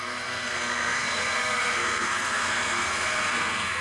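A car driving past on the street. Its engine and tyre noise swell, hold, then ease off near the end.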